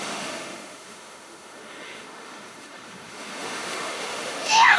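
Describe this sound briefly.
Small sea waves washing up on a sandy beach in two soft swells, with some wind on the microphone.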